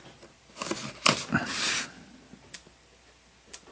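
Packing tape being picked at and peeled off a cardboard box: a short run of scratches and rips a little under a second in, then a few faint ticks.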